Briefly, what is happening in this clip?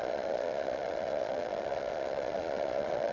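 Steady rushing hiss on the audio channel of an FPV model plane's video downlink. It is strongest in a mid-pitched band, with no clear motor tone or sudden sounds.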